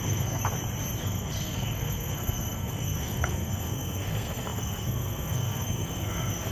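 Steady outdoor background of a low rumble with a faint, steady, high-pitched insect drone over it, and a few faint ticks.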